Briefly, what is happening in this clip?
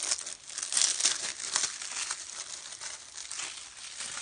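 Plastic shrink wrap being torn and peeled off a Blu-ray case.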